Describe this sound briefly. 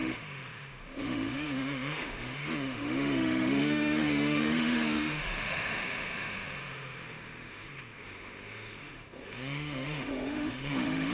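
KTM EXC-F four-stroke enduro motorcycle engine revving hard and easing off again and again, its pitch climbing and falling with each burst of throttle.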